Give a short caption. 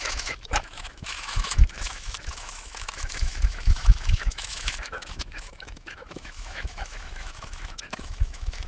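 Irregular knocks and handling noises.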